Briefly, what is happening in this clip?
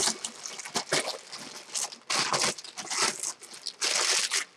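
Clear plastic packing bag crinkling in irregular bursts as a bench power supply is handled and slid out of it.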